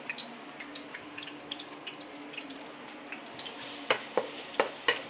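Chopped garlic sizzling in hot oil in a wok, with many small crackles. From about four seconds in, a spatula knocks against the wok several times as the garlic is stirred.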